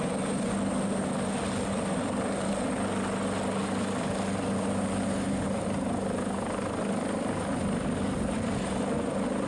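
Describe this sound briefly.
AgustaWestland AW139 helicopter lifting off and climbing away, its twin turboshaft engines and five-blade main rotor at takeoff power. It makes a steady loud rotor drone with a thin high turbine whine.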